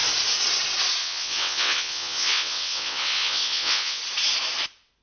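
Compressed-air blow gun from a workshop airline blasting loose grit off an old wrench: a loud, steady hiss of air that starts abruptly and cuts off sharply about five seconds in when the trigger is released.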